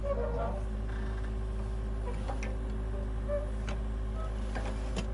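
Excavator diesel engine running steadily at a constant speed, with a few brief knocks and scrapes as the steel bucket works through wet sand.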